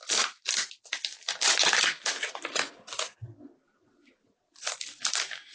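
Clear plastic bag around a wax melt pack crinkling as it is handled and held up to the nose, in irregular rustles, the loudest about one and a half seconds in.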